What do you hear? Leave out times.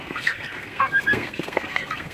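A large flock of young chickens clucking and chattering continuously, many short overlapping calls, with a few sharp knocks now and then.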